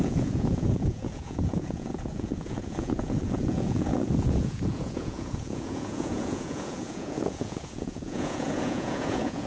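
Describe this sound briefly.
Wind buffeting the microphone of a camera moving down a ski slope, mixed with the rush and scrape of sliding over snow.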